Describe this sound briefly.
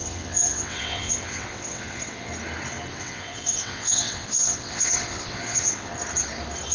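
House sparrow nestlings begging at the nest box.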